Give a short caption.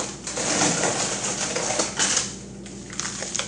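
Rummaging through a side-by-side refrigerator-freezer: plastic food packages crinkling and rustling as items are shifted and pulled about, on and off throughout.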